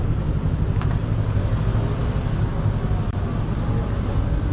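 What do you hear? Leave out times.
Road traffic on a wide city boulevard: a steady rumble of car engines and tyres.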